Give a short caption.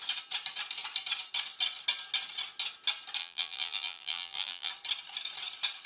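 Wire whisk beating a mustard vinaigrette in a stainless steel bowl: fast, continuous clicking and scraping of the wires against the metal as olive oil is added slowly to emulsify the dressing.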